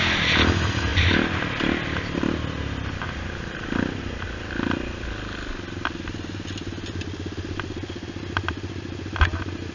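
Skyteam mini motorcycle's small engine running steadily as it rides, heard faintly, with scattered light clicks and knocks from the bike.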